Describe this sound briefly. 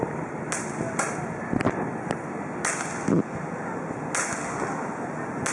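Street fireworks going off overhead: about nine or ten sharp cracks at irregular intervals, each trailing off in a brief hiss.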